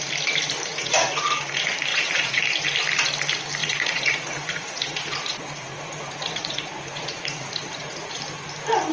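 Water running from a kitchen tap into the sink while things are washed under it, with spattering and small clinks, and a knock about a second in.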